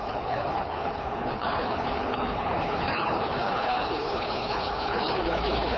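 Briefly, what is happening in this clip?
Indistinct voices over steady outdoor background noise.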